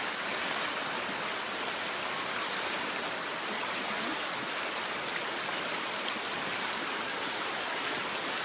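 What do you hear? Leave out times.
Fast river rushing over rocks, a steady, loud rush of water.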